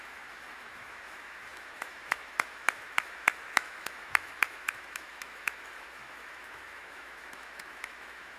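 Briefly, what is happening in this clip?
Audience applauding steadily.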